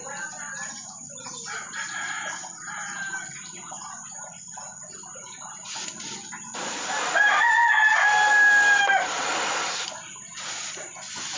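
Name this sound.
rooster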